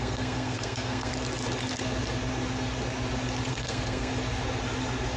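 Steady low hum of running aquarium equipment, with a few light clicks between about one and two seconds in and again near four seconds.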